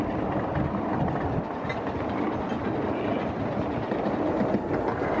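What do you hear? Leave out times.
Steel wheels of 1/5-scale ride-on miniature trains rolling on the track: a steady rumble and clatter as a long passenger train runs close alongside.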